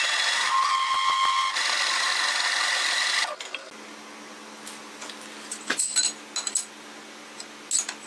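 Bench milling machine's end mill cutting aluminium to square up the end of the part: a steady, pitched machining whine for about four seconds that stops abruptly. Then a low steady hum, with a few light metallic clicks and taps as metal pieces are handled on the vise.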